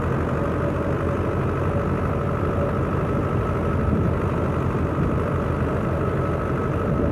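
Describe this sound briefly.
A 640 tractor's diesel engine running steadily and loudly while powering a wheat thresher, the thresher's machinery running along with it.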